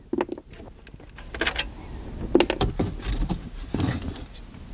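Irregular clicks, clinks and knocks of hand tools and loose 10 mm bolts being handled as a car stereo's mounting bolts are taken out.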